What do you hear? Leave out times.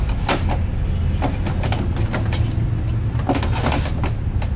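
Scattered plastic clicks and knocks from the casing and scanner lid of an HP LaserJet M26a laser printer being opened and handled.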